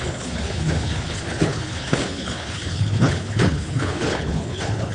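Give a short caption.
Radio-controlled short-course race trucks running on an indoor track: repeated sharp clacks and knocks as the plastic trucks land and bump, over a steady low hum of the hall.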